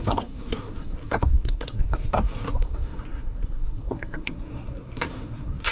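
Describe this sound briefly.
Knocks and clatter on a small boat on the water.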